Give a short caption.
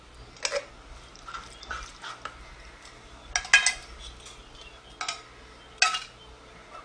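Canned diced tomatoes being emptied from a metal can into a skillet of ground beef: a few faint taps and clinks of the can and spoon against the pan.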